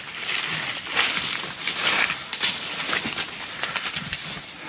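Footsteps crunching through dry leaf litter and undergrowth on a forest path, a crunch roughly every second.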